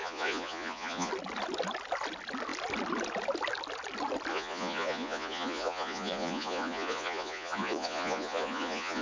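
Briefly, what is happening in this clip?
Gentle lake waves lapping: a steady wash of water with many small splashes and trickles.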